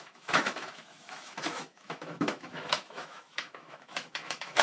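Toy packaging being handled: a plastic blister pack and a cardboard box crackling and knocking in irregular bursts of handling noise, the loudest knock near the end.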